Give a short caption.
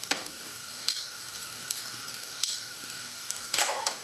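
Egg rolls frying in a shallow film of avocado oil in a nonstick skillet, sizzling steadily. About ten sharp metallic clicks sound as tongs tap the pan while the rolls are turned.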